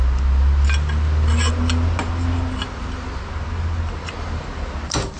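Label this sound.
hacksaw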